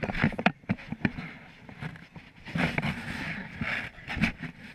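Knocking and rustling handling noise from a chest-mounted GoPro as the child wearing it moves about, with an indoor hubbub underneath.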